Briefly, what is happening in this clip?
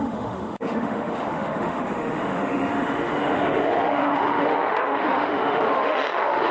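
F-35 Lightning II fighter jets passing overhead.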